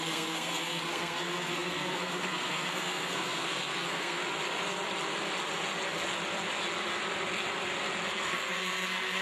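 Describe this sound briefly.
A pack of pure stock race cars running together around the track, many engines at once.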